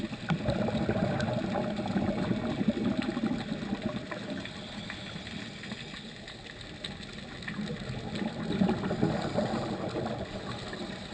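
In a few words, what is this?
scuba bubbles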